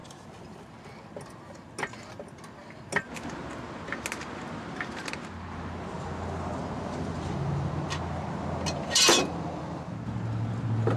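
Floor jack lifting a car: light clicks about a second apart as it is pumped, then a loud metallic clank about eight and a half seconds in as a steel jack stand is set under the frame. A low steady hum builds underneath.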